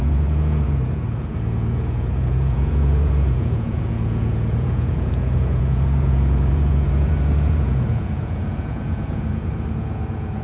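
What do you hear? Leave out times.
A city bus's diesel engine heard from inside the passenger cabin, running with a steady low drone and a few light rattles and clicks.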